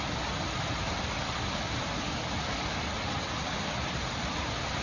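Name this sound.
waterfall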